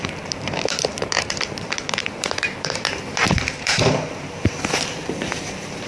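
Handling noise of a phone being picked up and moved: a rapid, irregular run of clicks, rubs and knocks right on the microphone for about four seconds, loudest near the end of the run, then dying down.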